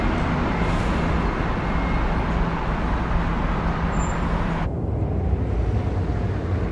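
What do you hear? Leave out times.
Road traffic: a bus and other vehicles driving past with a steady engine hum.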